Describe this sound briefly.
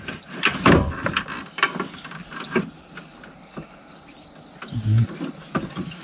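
Irregular clunks, knocks and scraping of a radiator being worked down into its mounts in the truck's radiator support.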